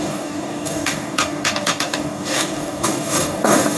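A spoon clinking against a bowl as coarse salt and sugar are spooned in: several separate sharp clicks, the loudest near the end.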